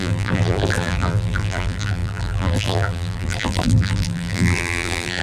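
Water splashing and trickling as a hand works in a boat's live-bait tank to catch a live baitfish, with a few light knocks against the boat.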